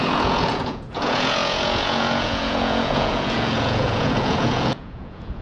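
Power saw cutting into a clogged rainwater drain pipe inside a ceiling to get at the blockage. It runs loudly with a brief pause about half a second in and stops abruptly near the end.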